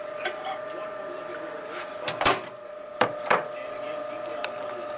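Spatula and glass Pyrex bowl of chocolate knocking against each other and on the counter: three sharp knocks around two and a half to three and a half seconds in, the last the loudest, over a steady hum.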